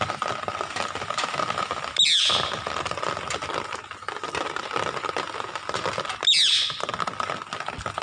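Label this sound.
parakeet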